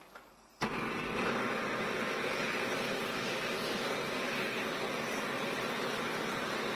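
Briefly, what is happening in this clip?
A few clicks and a knock.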